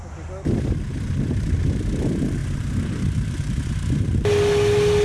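A low, uneven rumble starts about half a second in. Near the end it cuts to steady glider-cockpit airflow hiss with a single held tone running under it.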